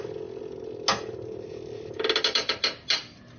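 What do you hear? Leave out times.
A floor jack letting a pickup's front end down, with a steady hum that fades slowly.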